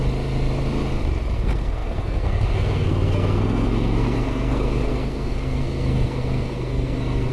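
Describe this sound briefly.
Motorcycle engine running under way, its note dropping and climbing again a few times as the revs change.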